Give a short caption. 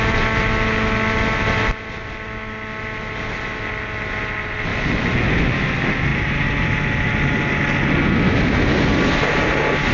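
Model airplane's motor and propeller heard from the onboard camera, a steady whine over wind rush.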